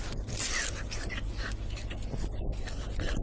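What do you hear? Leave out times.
A cat crunching and tearing at a dried fish with its teeth.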